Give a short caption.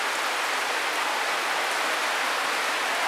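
Steady rain falling on coconut palms, an even hiss of rainfall with no breaks.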